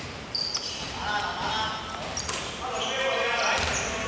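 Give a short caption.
Indoor basketball game in a large hall: a basketball bouncing on the wooden court amid players' indistinct, echoing voices.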